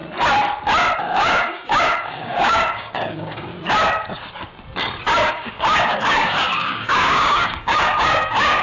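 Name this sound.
dog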